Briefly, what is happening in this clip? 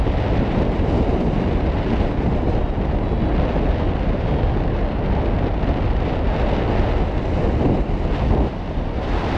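Airflow of a paraglider flight rushing over the microphone.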